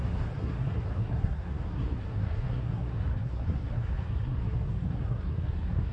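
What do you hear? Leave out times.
Motorcycle engine running steadily under way.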